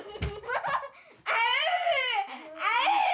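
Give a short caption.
A young girl laughing loudly in several long, high-pitched peals.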